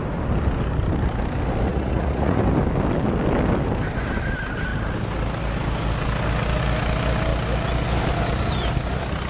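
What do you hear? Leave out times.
Racing go-kart driving flat out, its motor running continuously with wind rushing over the microphone.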